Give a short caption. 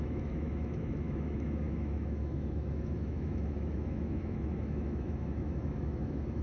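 Jet airliner cabin noise in cruise-like flight beside a wing-mounted turbofan engine: a loud, steady, deep rumble with a constant hum of engine tones on top.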